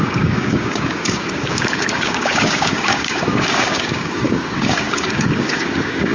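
Muddy water sloshing and splashing irregularly as hands grope through shallow mud for fish, with some wind on the microphone.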